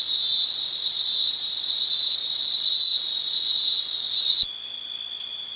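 Night insects trilling steadily at a high pitch, swelling and fading irregularly. About four seconds in, the sound cuts abruptly to a different, slightly lower steady trill.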